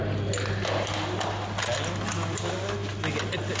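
Rigid plastic cervical collar being handled and fitted, giving a run of irregular sharp plastic clicks and knocks over a steady low hum, with faint voices.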